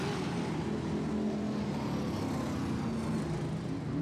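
Vintage sprint car engines running laps of a dirt track, a steady engine drone whose pitch wavers slightly.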